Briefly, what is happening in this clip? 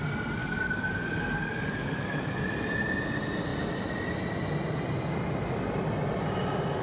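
A Sotetsu electric commuter train's motor whine falls in pitch as it brakes.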